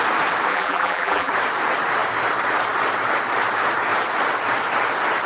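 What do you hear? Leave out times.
Large crowd of parliamentarians applauding steadily.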